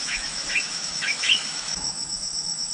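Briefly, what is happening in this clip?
Insects, crickets by the sound of it, trilling steadily on one high note.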